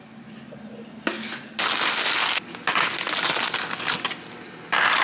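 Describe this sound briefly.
Chef's knife cutting through frozen, frost-covered bacon on a wooden cutting board.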